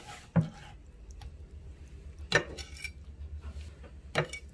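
Kitchen knife and sliced boiled pork knocking on a wooden cutting board and a ceramic plate: three sharp knocks and clinks, about two seconds apart.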